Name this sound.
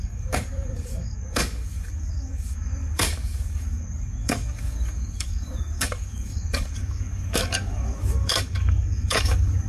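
knocks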